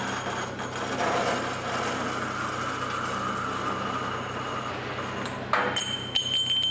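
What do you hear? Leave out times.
Wilton 3602 horizontal band saw's blade cutting through a round steel bar.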